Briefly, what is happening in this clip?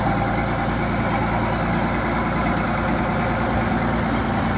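Crawler bulldozer's diesel engine running steadily and loudly as the machine pushes soil with its blade.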